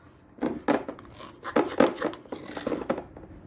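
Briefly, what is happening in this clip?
Stone pestle pounding garlic, coriander root and pepper in a granite mortar. A few single knocks come first.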